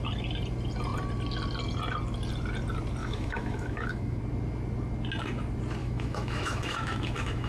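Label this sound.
wine pouring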